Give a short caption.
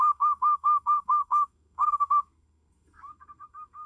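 Zebra dove (perkutut) singing.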